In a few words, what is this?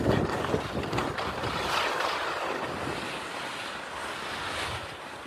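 wind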